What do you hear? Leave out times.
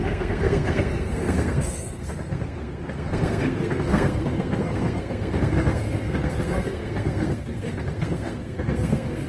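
Aurizon grain train of hopper wagons passing at speed close by: a steady rumbling of the wagons on the rails, with repeated clacks of wheels over the rail joints.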